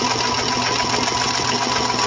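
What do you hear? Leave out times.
1945 Singer 221-1 Featherweight sewing machine running at a steady speed, its motor giving a steady whine as it stitches through fabric.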